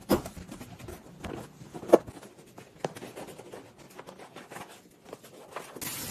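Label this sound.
cleaning cloth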